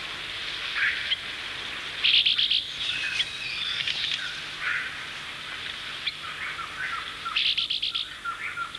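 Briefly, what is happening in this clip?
Several forest birds calling at once: trills, chirps and whistled notes overlapping.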